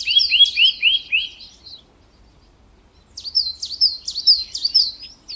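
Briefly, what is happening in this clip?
Small songbirds chirping in repeated quick runs of notes.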